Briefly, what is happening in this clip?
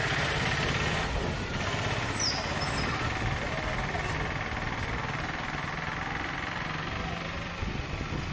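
A steady low engine drone with a hum, running throughout.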